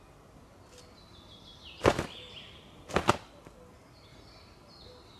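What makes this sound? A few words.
crack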